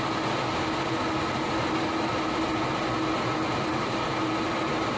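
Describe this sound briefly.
Steady jet engine and airflow drone inside a MiG-31 interceptor's cockpit.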